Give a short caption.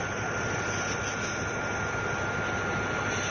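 Compressed air jetting from an air-hose nozzle into a desktop computer case.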